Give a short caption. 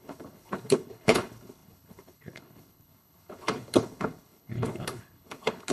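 A few scattered clicks and taps.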